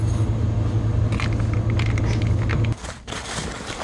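A steady low machine hum with a faint click about one and a half seconds in; the hum cuts off suddenly about three seconds in, leaving quieter handling noise.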